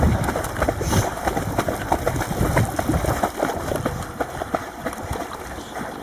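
Dogs swimming, their paddling making irregular small splashes and water sloshing, louder at first and fading toward the end.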